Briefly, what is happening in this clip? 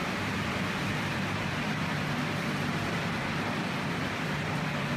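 PE wood-plastic granulating extrusion line running: a steady mechanical noise with a low hum underneath.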